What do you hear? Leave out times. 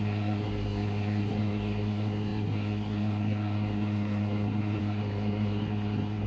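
A boat's engine running steadily at cruising speed.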